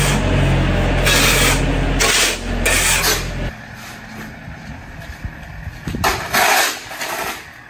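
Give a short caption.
Steel shovels scraping and scooping gravel on a barn floor, in short repeated strokes.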